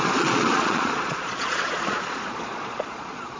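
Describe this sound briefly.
Ocean waves washing in.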